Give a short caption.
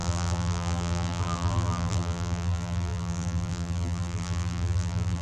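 Steady low rumble of outdoor background noise.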